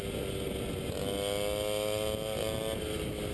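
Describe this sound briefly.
100cc McCulloch MC8 two-stroke kart engine running hard at racing speed.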